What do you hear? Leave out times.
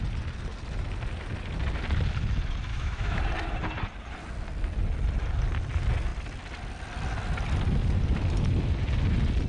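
Wind buffeting the microphone of a camera on a mountain bike riding a fast trail descent. It makes a loud, uneven rumble that swells and eases, with occasional clicks and clatter from the bike over rough ground.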